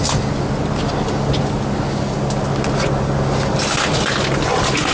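Scrapes and small clicks of boots and hands on rock as a person scrambles up a rocky gully, over a steady low hum; the clicks and scuffs grow busier near the end.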